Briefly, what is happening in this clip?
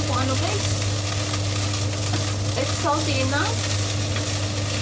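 Fried rice sizzling in a pot while a wooden spatula stirs and scrapes through it, over a steady low hum.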